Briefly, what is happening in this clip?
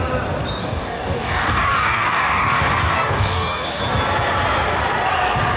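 Basketball bouncing on an indoor court during play, with scattered voices and crowd noise in the hall.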